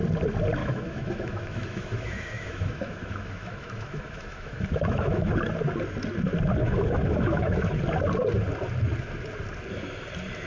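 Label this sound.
scuba bubbles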